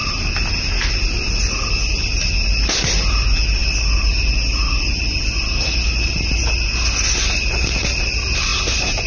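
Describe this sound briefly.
Steady high-pitched insect chorus made of a few constant shrill tones, with a handful of short sharp knocks scattered through it.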